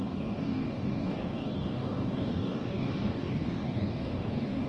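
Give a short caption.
Jet aircraft engines running, a steady, even rush of engine noise.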